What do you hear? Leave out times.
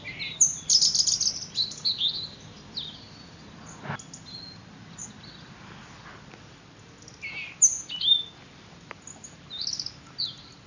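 Wild songbirds chirping and singing in woodland: scattered short whistles and chirps.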